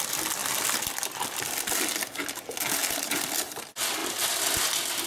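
A plastic snack packet crinkling and rustling as it is handled and eaten from, with crunching mixed in; it breaks off briefly about three and a half seconds in.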